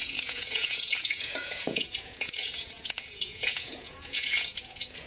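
Food sizzling in hot oil in a metal karahi, stirred with a metal spatula that scrapes and clicks against the pan. The sizzle swells and fades in waves as it is stirred.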